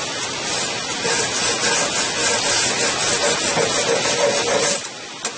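Pencil scratching on the planed wood of a gunstock blank in repeated short strokes, drawing a layout line along a tape ruler. The strokes stop about five seconds in, followed by a couple of light clicks.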